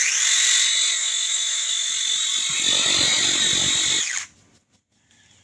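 Seesii PS610 21-volt cordless pole saw running its 6-inch chain with no load: the motor spins up quickly to a steady high whine, runs for about four seconds, then stops abruptly as the trigger is released and the auto brake halts the chain.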